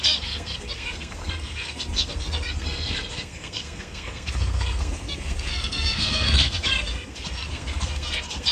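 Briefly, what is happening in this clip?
A flock of aviary finches, zebra finches among them, calling in quick repeated chirps that come in waves. Wing flutters and a steady low rumble run beneath.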